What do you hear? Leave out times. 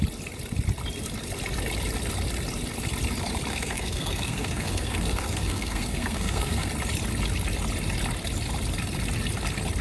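Small garden rock waterfall: a thin stream of water trickling and splashing steadily over stones into a shallow pool.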